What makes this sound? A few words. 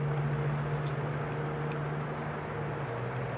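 engine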